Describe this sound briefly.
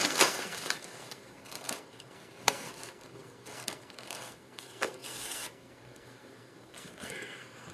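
Crumpled newspaper packing being pulled out of a foam-lined shipping box.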